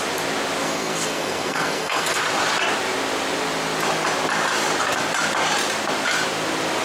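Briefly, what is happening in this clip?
Aluminium rails of a Festool multi-routing template clinking, knocking and sliding against one another as they are separated and laid down, in scattered light metal knocks.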